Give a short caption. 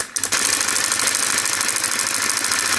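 Small single-cylinder diesel engine sound of a miniature Kubota engine model starting and running with a fast, even knock.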